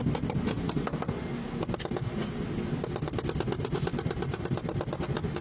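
A machine running with a fast, even knock, about eight beats a second, over a low rumble.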